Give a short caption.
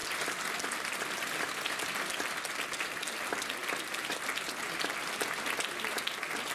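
Theatre audience applauding: dense, steady clapping from a large crowd that goes on without letting up.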